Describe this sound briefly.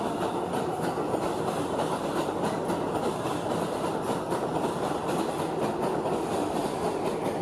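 Elevated New York City subway train running on a raised steel track as it pulls away from the station: loud, steady rumble with wheels clattering over the rail joints.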